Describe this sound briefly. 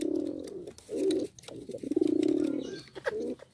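Domestic pigeons cooing.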